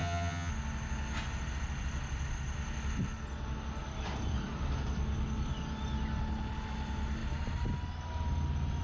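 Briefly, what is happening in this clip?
Diesel engines of a flatbed semi truck and a truck-mounted forklift running steadily while lumber is unloaded, with a few short high tones here and there.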